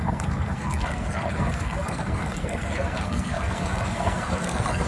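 Water lapping and trickling close by, over a low steady rumble.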